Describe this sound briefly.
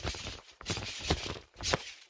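Irregular thumps and knocks of people jumping on a trampoline, picked up by a phone lying on the mat as it is bounced about.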